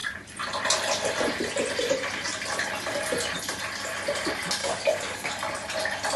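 Liquid poured from a bottle into a plastic measuring jug, a steady splashing trickle that starts about half a second in after a couple of light clicks.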